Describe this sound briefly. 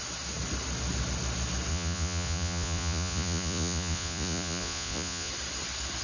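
Shelled corn pouring from a grain cart's unloading auger into a wagon: a steady hiss of falling kernels over a tractor engine driving the auger.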